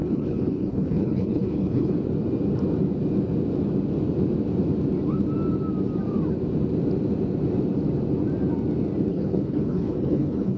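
Steady cabin noise inside a Boeing 737-400 climbing out after takeoff: the low, even rumble of its CFM56 engines and airflow, heard at a window seat beside the wing.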